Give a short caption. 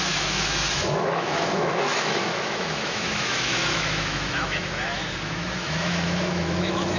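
Mercedes-Benz SLS AMG's 6.2-litre V8 revved again and again, pitch rising and falling with each throttle blip, echoing off the walls of a concrete tunnel.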